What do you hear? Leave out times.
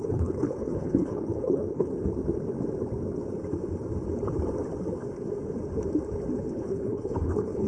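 Muffled underwater bubbling and gurgling from the air escaping out of helmet-diving helmets, with scattered sharp clicks.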